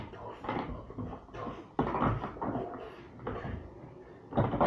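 Large plastic toy building blocks knocking and clattering as they are picked up, shuffled and set down. The knocks come irregularly, the loudest cluster near the end.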